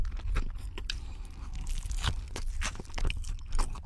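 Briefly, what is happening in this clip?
Close-miked biting and chewing of a cheeseburger: mouth sounds with many short, sharp crackles.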